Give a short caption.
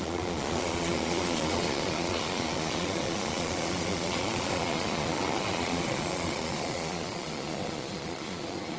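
London Underground tube train passing along the platform.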